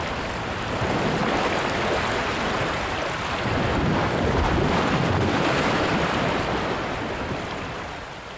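Surf washing onto a shore as a steady rushing hiss. It swells a little past the middle, then fades out near the end.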